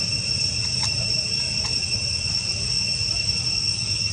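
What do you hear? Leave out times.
Steady insect chorus: a continuous high, even buzzing drone at two pitches over a low background rumble.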